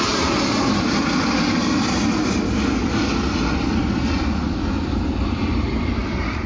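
Loud engine roar passing by, swelling about half a second in and fading near the end.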